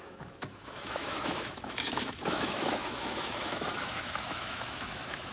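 Push broadcast spreader being wheeled across a wet lawn while sowing grass seed: a steady, grainy hiss that starts about a second in.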